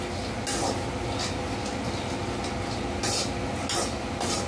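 Peanuts being dry-roasted in a pan, stirred with a metal spatula: several scraping strokes of metal against the pan over a steady hiss.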